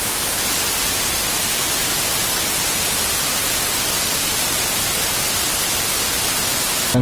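Steady static hiss like white noise, starting suddenly and holding at an even level, then cutting off abruptly as a man begins to speak.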